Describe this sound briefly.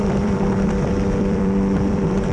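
Yamaha Phazer snowmobile engine driving an ultralight's propeller through a reduction gearbox, heard from on board in flight as a loud, steady drone.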